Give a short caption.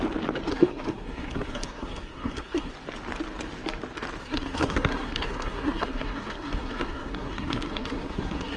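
Mountain bike ridden along a dirt bush trail.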